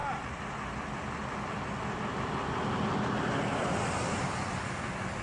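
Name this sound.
RC car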